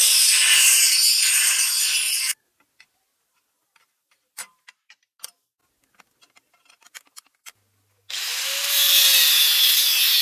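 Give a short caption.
Angle grinder with a thin cutting disc cutting a spring-steel knife blank.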